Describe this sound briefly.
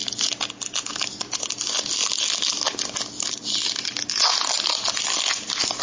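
A foil booster pack of Pokémon cards being crinkled and torn open.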